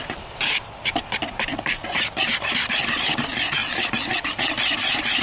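Wire whisk beating boxed cake mix and Sprite in a plastic bowl: rapid, scratchy strokes of the wires against the bowl and through the fizzy batter.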